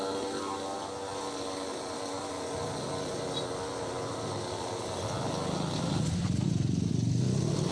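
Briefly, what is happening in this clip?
Chainsaw's two-stroke engine running hard while cutting a branch.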